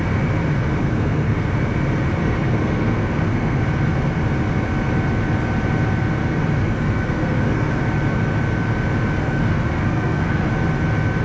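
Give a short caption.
Boeing 787-10 in flight, heard from inside the cabin beside its Rolls-Royce Trent 1000 engine.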